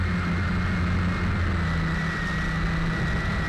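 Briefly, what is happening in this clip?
Quadcopter's electric motors and propellers whining steadily, heard from the aircraft itself. The pitch wavers gently up and down as the throttle changes in flight.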